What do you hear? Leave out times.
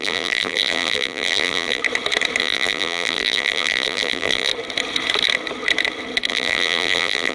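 Heavy rain falling: a steady dense hiss broken by countless irregular sharp drop impacts.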